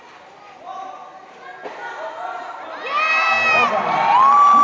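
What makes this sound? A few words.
crowd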